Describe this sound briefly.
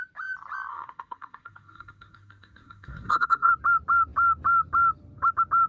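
Female zebra dove (perkutut) call.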